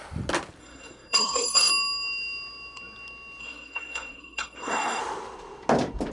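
A small bell struck a few times in quick succession about one and a half seconds in, its clear ringing tones dying away over a few seconds. A rushing noise follows, then a single thump near the end.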